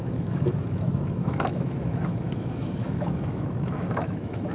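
Small boat engine running steadily, with scattered light clicks and knocks over it.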